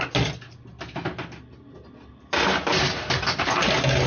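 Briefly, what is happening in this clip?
Coin pusher machine with poker chips and quarters clinking, first as scattered clicks.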